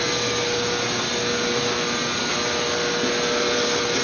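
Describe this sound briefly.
Steady machine hum: an even hiss with a constant mid-pitched tone underneath, unchanging.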